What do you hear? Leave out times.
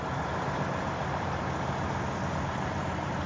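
A semi-truck engine idling steadily, with no change in pitch or level.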